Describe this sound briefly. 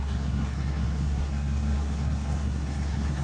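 Intercity bus on the move.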